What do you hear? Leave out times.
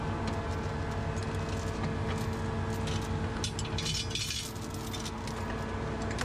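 A Peterbilt 337 tow truck's diesel engine runs steadily at idle.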